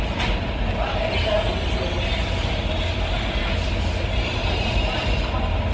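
Steady low background rumble of room noise in a fast-food dining room, with faint voices about half a second in.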